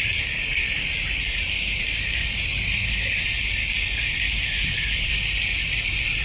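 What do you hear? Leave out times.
Steady hiss of running and splashing water from a garden fountain and its rock-lined stream, with a low rumble underneath.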